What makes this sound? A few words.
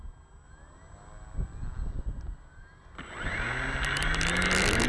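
RC airplane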